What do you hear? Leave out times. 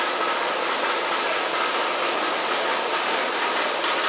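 Continuous pasteurizing and blanching machine running: a steady, even mechanical noise with a faint high steady tone running through it.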